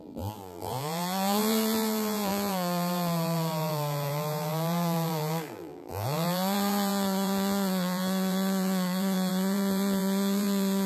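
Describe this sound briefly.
Ported big-bore chainsaw bucking a large log at full throttle, its pitch sagging as the chain loads in the cut.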